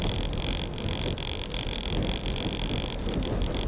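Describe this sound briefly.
Loud, steady wind noise across a bicycle's on-board camera microphone at about 45 km/h, mixed with the rumble of the tyres on asphalt.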